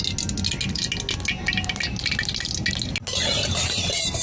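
Mustard oil poured into an aluminium kadai, with a quick patter of small clicks and crackles. About three seconds in this breaks off and a steady sizzle of hot oil follows, with a spatula scraping in the pan.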